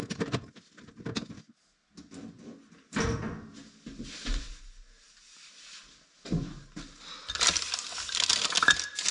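Clicks, knocks and scraping of a combi boiler's front casing being handled and fitted back on.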